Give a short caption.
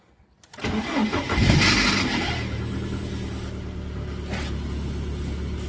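Lada Kalina's freshly repaired engine cold-started: a few clicks and a short beep as the ignition is switched on.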